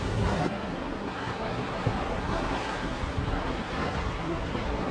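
Sea surf washing over rocks, a steady rushing noise, with wind buffeting the microphone in a low, uneven rumble. A single brief knock about two seconds in.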